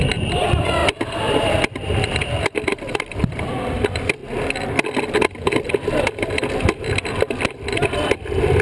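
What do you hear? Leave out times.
Sports wheelchair rolling fast across a hardwood gym floor, heard from on the chair's own frame: a rumble of wheels with frequent sharp knocks and rattles of the frame, and shouting voices ringing in the gym.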